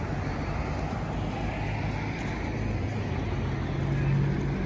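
Road traffic on a street: a car engine's low hum over general traffic noise, growing louder about four seconds in.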